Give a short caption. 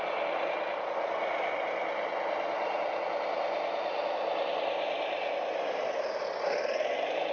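Radio-controlled Volvo wheel loader model at work.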